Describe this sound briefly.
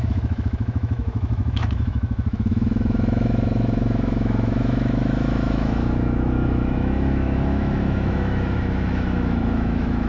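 ATV engine running on the move over a rough dirt trail.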